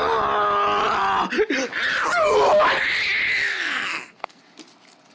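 A person's voice wailing and screaming without words, the pitch sliding up and down. It stops about four seconds in, leaving only faint taps and rustling.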